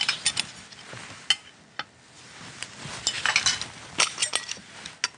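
Metal canning lids and screw bands being set onto the rims of filled glass jars. They make a scattered series of light clinks and short scrapes.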